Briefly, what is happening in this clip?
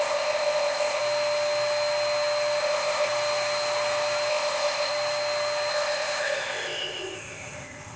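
Earlex 5500 HVLP spray station's turbine running steadily with a high whine and rushing air.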